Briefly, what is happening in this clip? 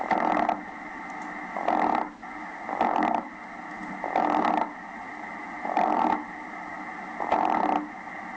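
EMG amplifier loudspeaker playing a classic myokymic discharge.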